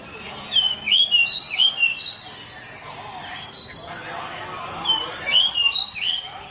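A songbird singing two short phrases of quick, high whistled notes, each note sweeping sharply in pitch, about half a second in and again about four and a half seconds in.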